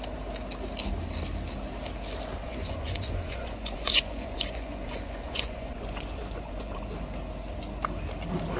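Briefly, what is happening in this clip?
Japanese macaques biting and chewing fresh leafy green stalks: irregular crisp crunches and snaps over a steady background hum.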